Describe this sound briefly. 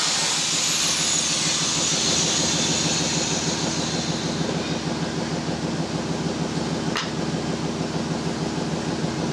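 Steady, loud mechanical running noise, a constant low hum with a hiss above it, broken by a few sharp clicks.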